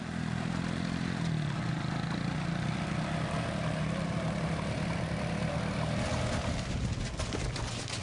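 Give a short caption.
A motor vehicle engine running steadily.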